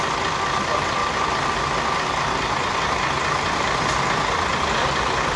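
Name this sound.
bus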